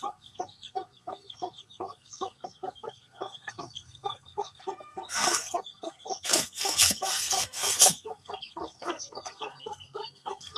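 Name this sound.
chicken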